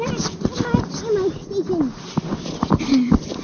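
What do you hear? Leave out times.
Footsteps crunching on snowy ice close by, with high-pitched children's voices calling out.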